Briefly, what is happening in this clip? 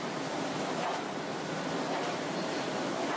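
Modified Planeta sheetfed offset press running on metal sheets.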